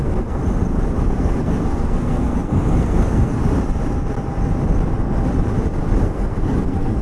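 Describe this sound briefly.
Riding noise from a Royal Enfield motorcycle on the move: heavy wind on the microphone over engine and road noise.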